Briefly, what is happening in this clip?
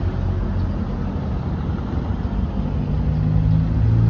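Road traffic passing on a street.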